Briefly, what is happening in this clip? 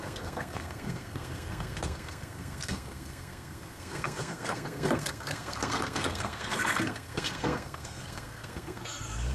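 Open safari vehicle crawling off-road through thick dry bush: a low engine hum under frequent short cracks, snaps and knocks from branches and bodywork.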